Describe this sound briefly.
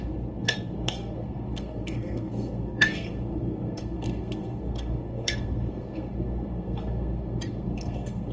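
Metal spoon clinking and scraping against a plate while eating, in scattered light clicks with a few sharper knocks, over a steady low hum.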